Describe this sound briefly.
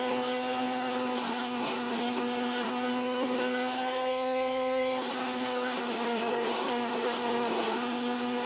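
Electric centrifugal juicer's motor running with a steady whine while juicing grapes. Its pitch sags briefly and recovers a few times as the grapes are pressed down the feed chute and load the spinning basket.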